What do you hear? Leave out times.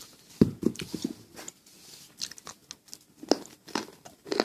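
Dry slate pencil chips being bitten and chewed.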